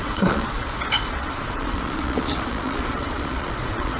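A single sharp metallic click about half a second in as a gearbox part is fitted into the gearbox casing, followed by faint handling sounds of the parts.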